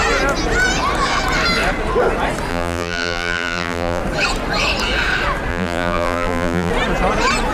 Engelbecken, Kreuzberg/Mitte, Berlin, Deutschland - 25y of German Unity celebration
location of the former Berlin wall, 25y of German Unity celebration. People are applauding when some of the 7000 illuminated ballons, along the former wall line, lifting off.
(Sony PCM D50, DPA4060)